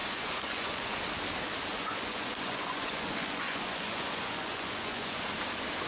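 Steady background hiss with light, scattered clicks and rustles from Rottweiler puppies moving on concrete and being handled, with one sharper click near the end.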